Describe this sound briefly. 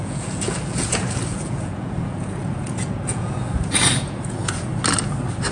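Plastic model-kit sprues being handled and set down on a cutting mat: light scattered clicks and rustles.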